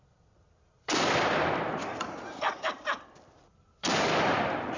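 CZ 550 bolt-action rifle in .458 Lott firing. The loud report comes about a second in and again about three seconds later, each trailing off in a long echo.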